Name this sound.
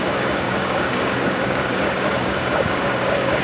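boat engine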